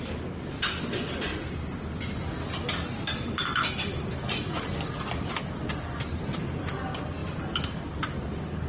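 China bowls and plates clinking and knocking as they are handled at a noodle station, scattered sharp clinks with a few louder ones, over a steady low rumble.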